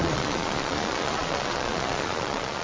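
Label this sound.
rain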